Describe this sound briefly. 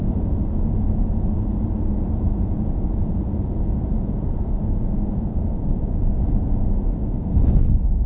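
Car driving slowly on a residential road: steady low engine and tyre noise.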